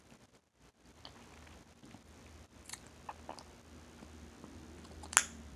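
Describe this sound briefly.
Hubba Bubba bubble gum being chewed and smacked in the mouth: scattered sharp clicks and smacks.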